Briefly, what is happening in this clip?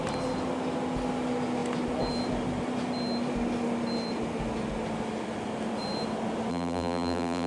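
Bus engine drone and road noise heard from inside the cabin while driving through city traffic; the engine note shifts slowly in pitch.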